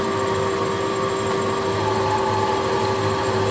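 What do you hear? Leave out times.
Metal-turning lathe running under power with the carriage feeding a carbide tool along a hardened steel bar on a very light, one-thou cut: a steady machine hum with a constant whine.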